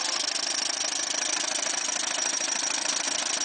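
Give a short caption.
Diesel engine of a ChTZ T-130M crawler bulldozer running under load with a rattling clatter as it pushes and packs chopped haylage.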